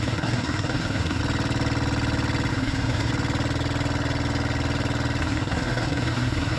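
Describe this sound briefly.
Small motorized bangka's engine running steadily under way.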